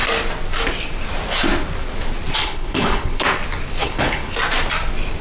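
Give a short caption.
Steel drywall taping knife scraping taping mud off its pan and swiping it along a drywall corner to fill a narrow gap: a string of short, uneven scrapes.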